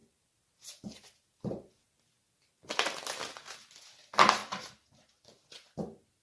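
A deck of oracle cards shuffled by hand, heard as several short bursts of rustling.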